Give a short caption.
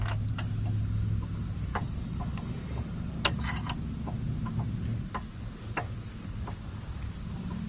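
Camshaft being walked by hand through the cam bearings of an LQ4 V8 block: scattered light metallic clicks and clinks as the lobes and journals catch on the bearings.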